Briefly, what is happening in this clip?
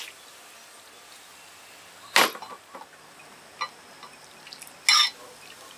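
Metal tongs clinking against a ceramic bowl as soaked mushrooms are lifted from their water, with light dripping and splashing. A handful of sharp clinks.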